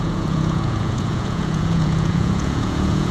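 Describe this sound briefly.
A motorcycle engine runs at low speed while riding in traffic on a rain-soaked road, its low hum rising and falling. Under it is a steady hiss of rain and water spray from the tyres.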